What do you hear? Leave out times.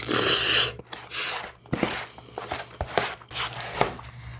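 Close-miked eating sounds: wet chewing and smacking of mouthfuls of braised aged kimchi and rice, with light clicks of a wooden spoon and chopsticks against the container and a few louder bursts along the way.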